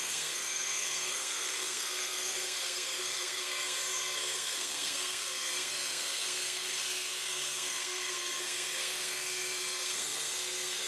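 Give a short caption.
Electric angle grinder with a thin cutting disc, cutting through a rusted steel lawnmower blade: a steady high motor whine over a harsh grinding hiss.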